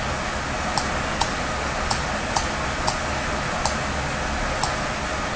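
Computer mouse clicking about eight times at uneven intervals, short sharp clicks over faint room hum.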